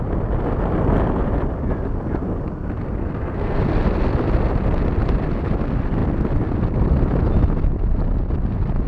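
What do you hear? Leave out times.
Wind buffeting the microphone through an open car window while driving, with road and engine noise underneath. The noise is loud and steady and heaviest in the low end.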